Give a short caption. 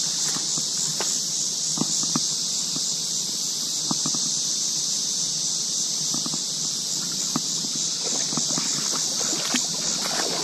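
A steady, high insect drone runs throughout.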